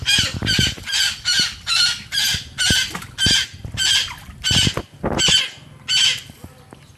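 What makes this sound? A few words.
otter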